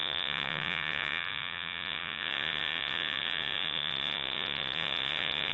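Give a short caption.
Racing kart engine heard onboard at full race pace.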